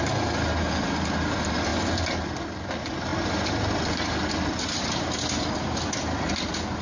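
Tractor engine and side-mounted flail mower running while the mower cuts grass, heard faintly as a steady low hum with light scattered ticks.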